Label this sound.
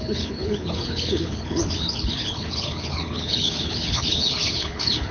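birds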